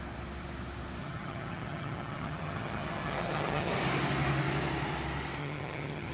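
A van and a 1985 Chrysler Fifth Avenue sedan drive past close by. Their tyre and engine noise builds to a peak about four to five seconds in, then fades.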